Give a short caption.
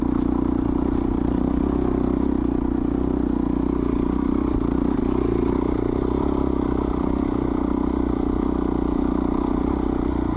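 Suzuki DR-Z400S single-cylinder four-stroke engine running as the dirt bike is ridden on trail.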